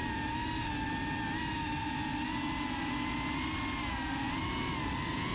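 FPV quadcopter's electric motors and propellers whining steadily over a rushing noise. The pitch wavers with the throttle, dipping a little about three and a half seconds in and rising again.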